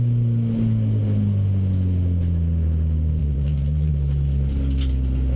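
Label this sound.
car engine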